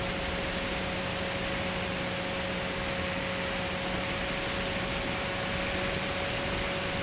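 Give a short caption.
E-flite Timber RC plane's electric motor and propeller running at a steady pitch, picked up by a camera mounted on the wing under heavy wind rush.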